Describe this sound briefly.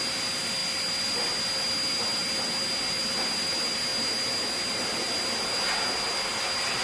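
High-velocity dog grooming dryer running steadily, a loud rush of air with a high-pitched motor whine, blowing the dead undercoat out of a thick double coat.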